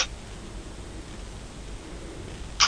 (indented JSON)
{
  "title": "Poznan, Mateckiego street - speaker phone phone speaker into mic",
  "date": "2018-05-07 15:06:00",
  "description": "it's a recording of a phone call. My friend had to put away his phone but he didn't disconnect the call so I turned on the loud speaker on my phone and placed the recorder next to it. You can hear distorted conversations and noises form the reception desk at the Grand Theater in Poznan. There is speaker installed in the reception room and a microphone on the other side of a glass window. It's used to talk to the receptionist and it picks up all the sounds from the staircase, back entrance. You can hear sounds from this speaker as well. You will also notice the whole recording is choppy due to nosie gate effect commonly used by cell phone operators in order to remove background noise from the person who isn't talking. (sony d50)",
  "latitude": "52.46",
  "longitude": "16.90",
  "altitude": "99",
  "timezone": "Europe/Warsaw"
}